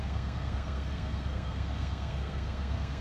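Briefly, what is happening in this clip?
Steady drone of an aircraft's engine heard from inside the cabin: a strong low hum with a few thin, steady whining tones above it, unbroken throughout.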